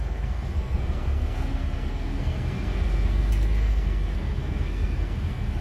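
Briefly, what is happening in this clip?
Scania Citywide II LF CNG city bus under way, heard from inside the passenger cabin: a loud low engine and road rumble that swells and eases as the bus speeds up and slows. Over it a drivetrain whine glides up and down in pitch.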